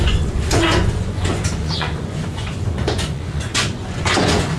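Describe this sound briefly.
Irregular metal clunks, clicks and rattles of hand tools and the engine-hoist chain against an engine hanging from an engine crane.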